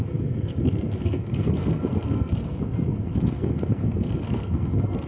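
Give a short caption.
Steady wind rushing over the microphone of a phone mounted on a moving electric bike, mixed with road noise from the ride.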